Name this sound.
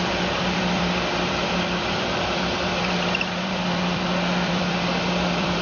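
jointer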